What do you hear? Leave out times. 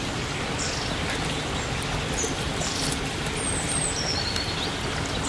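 Small mountain stream flowing steadily over stones, with many short, high bird chirps scattered throughout.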